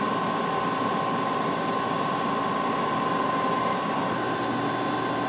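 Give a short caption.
Steady cockpit noise of an aircraft in flight.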